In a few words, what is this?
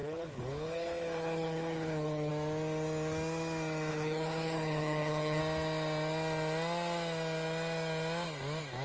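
chainsaw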